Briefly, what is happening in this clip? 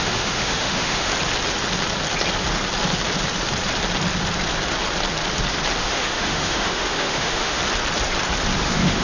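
Steady, heavy rain falling in a dense hiss.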